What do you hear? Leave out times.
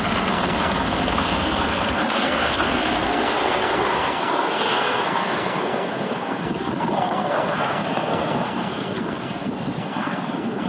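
Bell Boeing V-22 Osprey tiltrotor flying low in helicopter mode: its two big proprotors give a deep, heavy rotor beat over the whine of its turboshaft engines.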